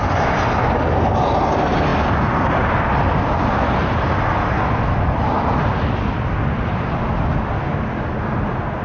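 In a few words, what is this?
jet engine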